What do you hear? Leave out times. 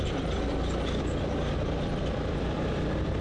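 Dune buggy engine running steadily under way over sand, loud and constant, mixed with the rush of riding noise on an on-board camera.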